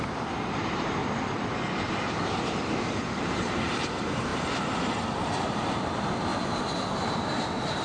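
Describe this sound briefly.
Jet airliner engines passing low on approach to land.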